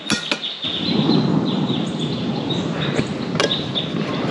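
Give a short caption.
Canister-top camp stove being lit.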